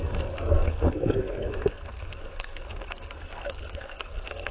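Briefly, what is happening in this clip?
Muffled underwater water noise picked up by a submerged camera.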